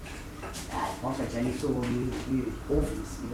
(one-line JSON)
{"title": "Sedansberg, Wuppertal, Deutschland - schützeneck", "date": "2011-02-17 20:04:00", "description": "schützeneck, schützenstr. 109, 42281 wuppertal", "latitude": "51.28", "longitude": "7.19", "altitude": "204", "timezone": "Europe/Berlin"}